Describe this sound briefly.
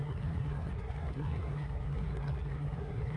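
Rotorway 162F kit helicopter in cruise flight, its engine and rotors running with a loud, steady, unchanging drone.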